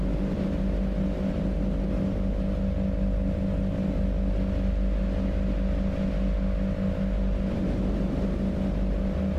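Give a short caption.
A steady, loud droning background track: a deep rumble with a few held low tones and a hiss over them. It is the cover sound of a subliminal audio, laid over quiet affirmations.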